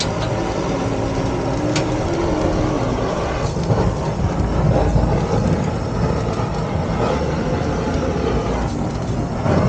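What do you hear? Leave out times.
Handheld butane kitchen torch burning with a steady rushing noise over the griddle.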